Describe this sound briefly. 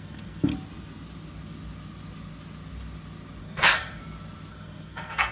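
Metal kitchen clatter from a foil-lined baking tin and oven rack being handled.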